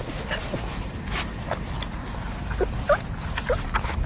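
German Shepherd puppies giving a few short, high whimpers in the second half, with light splashing and lapping as they paw at and drink from a bucket of water.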